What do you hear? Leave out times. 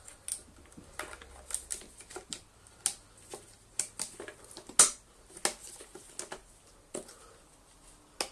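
Hard plastic parts of a Dyson DC24 vacuum cleaner being handled and fitted together onto its motor ball.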